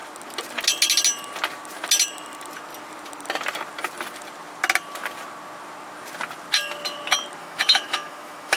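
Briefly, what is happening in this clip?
Metal smokebox being worked by hand onto a model traction engine boiler: irregular metallic clinks and knocks with a brief ring.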